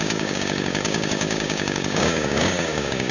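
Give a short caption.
Small two-stroke string trimmer engine running after its flood has been cleared.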